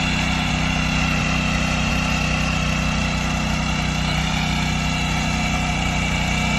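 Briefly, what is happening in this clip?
Small petrol engine of a power weeder running steadily as its rotary tines churn through the soil.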